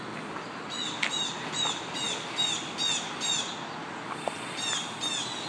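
A small bird calling over and over in a run of short, high, down-slurred chirps, about two or three a second, with a short pause about two-thirds of the way through, over a steady background hiss.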